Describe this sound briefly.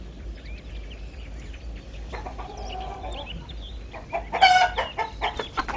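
Chickens clucking.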